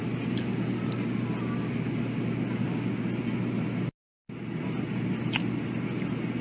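Steady low rumble of road noise inside a moving car, with a few faint clicks. It drops out to silence for a moment about three and a half seconds in, then resumes.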